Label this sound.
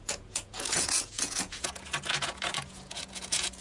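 power tool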